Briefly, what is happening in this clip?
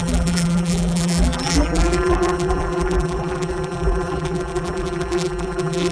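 FPV drone's motor and propeller whine over a rush of wind noise, its pitch changing with the throttle.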